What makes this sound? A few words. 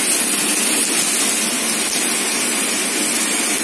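frying oil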